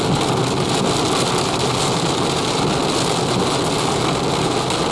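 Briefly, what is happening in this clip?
Heavy rain falling steadily on the roof and windscreen of a moving Renault Zoe electric car, heard from inside the cabin.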